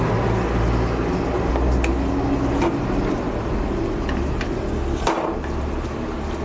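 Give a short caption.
A wooden spatula stirring and scraping potato chunks in wet spice paste in a metal kadai, with a few sharp knocks against the pan.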